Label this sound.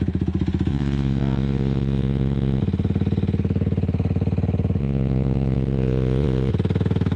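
ATV engine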